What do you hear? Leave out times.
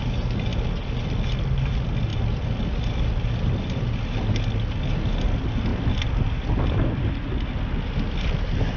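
Wind rumbling on the microphone of a camera riding on a moving bicycle, with road noise underneath.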